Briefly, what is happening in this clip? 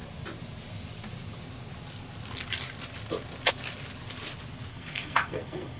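Scattered crinkles and light taps as instant-ramen packets are handled and dry noodle blocks are set into a metal pot, over a low steady hum.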